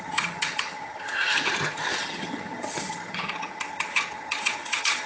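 Hot glue gun dabbing glue onto paper circles: scattered small clicks and taps, with a couple of brief soft paper rustles, over a faint steady high hum.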